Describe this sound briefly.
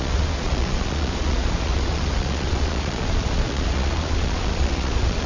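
Water rushing steadily over a river weir waterfall and through the rocky riverbed below, a loud, even, unchanging rush with a deep low rumble.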